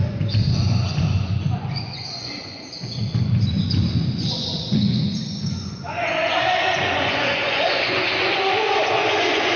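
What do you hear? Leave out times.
Basketball bouncing on a hardwood gym floor during play, with players' voices, echoing in a large hall.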